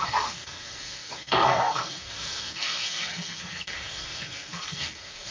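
Bitter melon and tofu stir-fry sizzling in a hot frying pan while it is stirred and tossed with a wooden spatula, with scraping against the pan. There is a single loud knock about one and a half seconds in.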